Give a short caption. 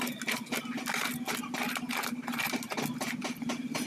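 Hands mixing gritty bonsai potting soil with small stones in a plastic basin: a dense run of crunching, clicking scrapes as grit and pebbles rub against each other and the tub.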